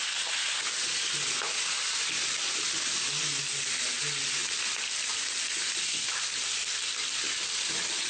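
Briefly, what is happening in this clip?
Fish heads frying in hot oil: a steady sizzle with small scattered pops.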